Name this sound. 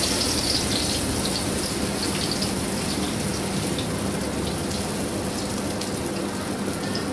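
pouring sand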